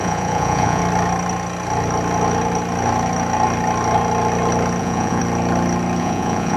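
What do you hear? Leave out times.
Milling machine running with its carbide end mill cutting a V-groove into a metal spindle cap held in a dividing head: a steady machine hum with several held tones over the noise of the cut.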